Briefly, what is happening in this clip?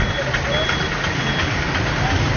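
Motorcycle engine running at low speed, heard from the saddle, with road and traffic noise around it.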